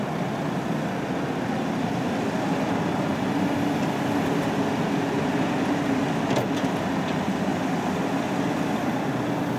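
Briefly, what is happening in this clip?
Caterpillar 320CL tracked excavator's diesel engine running steadily under load as it works its bucket, with a few knocks and scrapes of the bucket against earth and rock.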